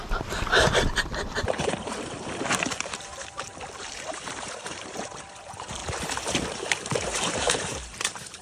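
Shallow lake water splashing and sloshing as a hooked bass thrashes at the surface and an angler wades in to grab it. The loudest splashes come about half a second in, then it goes on in irregular smaller splashes.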